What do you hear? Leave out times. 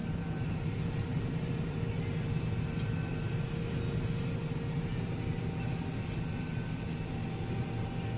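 Combine harvester running steadily while cutting soybeans, heard from inside the cab: a constant low drone with a couple of steady humming tones above it.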